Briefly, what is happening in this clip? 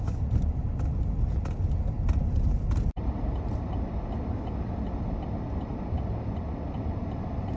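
A car driving: steady low rumble of road and engine noise.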